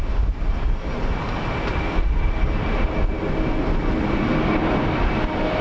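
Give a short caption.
Jet airliner's twin engines at takeoff power as it lifts off and climbs out.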